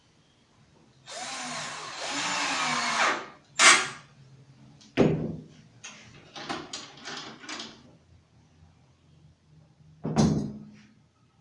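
Cordless drill/driver driving a screw into melamine board for about two seconds, then a brief second burst. Clicks and knocks follow as the drill is set down and the corner clamp is handled, with one heavier thump about ten seconds in.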